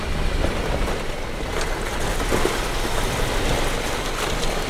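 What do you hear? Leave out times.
Honda Talon X-4 side-by-side driving on a dirt trail: its parallel-twin engine running steadily under a loud rush of wind and tyre noise, heard from on board.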